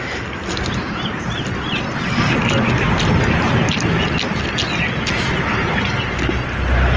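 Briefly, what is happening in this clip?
Scattered light clicks and taps from hands eating rice out of clay bowls, over faint outdoor background noise.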